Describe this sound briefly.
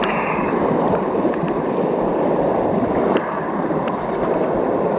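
River water rushing and splashing steadily around a small inflatable boat drifting through rough water.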